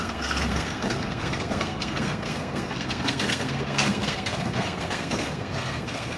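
Steady street noise with a low engine-like rumble underneath.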